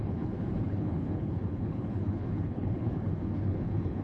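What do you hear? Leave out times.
Steady road and wind noise of a car travelling at highway speed: a constant low rumble that does not change.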